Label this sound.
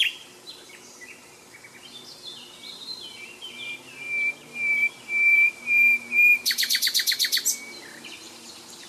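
bird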